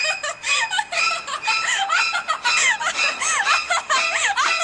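A young woman giggling, high-pitched and rapid, in quick squealing rises and falls.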